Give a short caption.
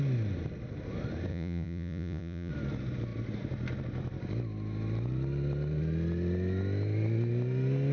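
Kawasaki Ninja ZX-6R's inline-four engine heard from the rider's seat while riding. It runs steady.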